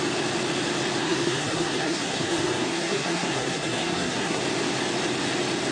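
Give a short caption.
Boeing B-17's Wright R-1820 Cyclone nine-cylinder radial engines running steadily on the ground, propellers turning, loud and unchanging throughout.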